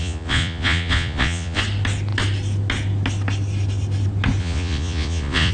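Chalk writing on a chalkboard: a run of irregular sharp taps and short scrapes, about two a second, as the letters are written, over a steady low hum.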